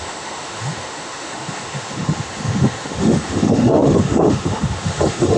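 Wind buffeting the phone's microphone in irregular gusts that start about halfway through and grow stronger, over a steady rushing hiss.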